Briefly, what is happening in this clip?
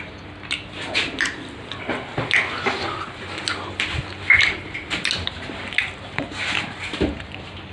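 A person eating close to the microphone.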